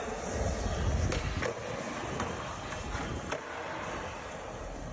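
Skateboard wheels rolling on smooth concrete, the rumble easing off about one and a half seconds in. Five or so sharp clacks of the board come at uneven intervals.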